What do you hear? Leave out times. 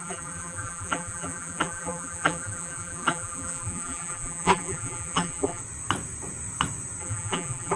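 Aftermarket Choho clutch housing on a Yamaha RX-King engine clicking as it is rocked by hand on its shaft.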